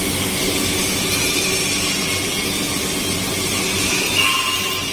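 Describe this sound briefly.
Abrasive belt polishing head running against a metal tube: a steady grinding hiss over a low motor hum.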